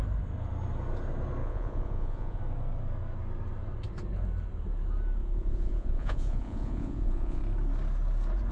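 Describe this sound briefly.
Diesel engine of a Peterbilt 389X heavy rotator tow truck running at low speed, heard from inside the cab as the truck is steered slowly through the lot.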